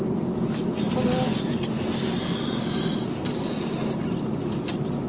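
Steady road and engine noise of a car, heard from inside the cabin while driving.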